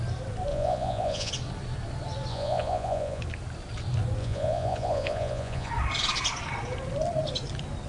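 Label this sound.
dove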